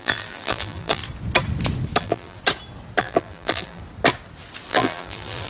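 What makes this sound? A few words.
axe chopping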